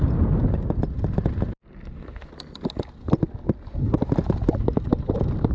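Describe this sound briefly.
Mountain bike descending a dirt bike-park trail at speed: a continuous dense clatter of tyres on packed dirt and loose gravel, with the chain and bike rattling over bumps, and wind rumbling on the camera microphone.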